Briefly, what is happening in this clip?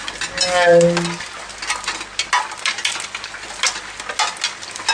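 Sparse, irregular crackling clicks and ticks.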